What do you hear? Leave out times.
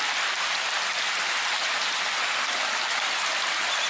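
Steady rain: an even hiss of falling rain with no let-up.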